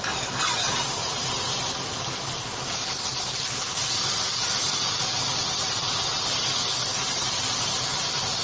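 Thin beef steak sizzling in a hot stainless steel skillet, with a brief scrape of a fork against the pan about half a second in. The sizzle grows louder about two and a half seconds in as the meat is moved.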